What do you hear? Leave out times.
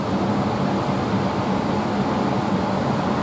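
Full swinging peal of five church bells cast by Giorgio Pruneri in 1903, tuned to a rising E-flat major scale. All five ring together in a steady, dense wash of overlapping tones.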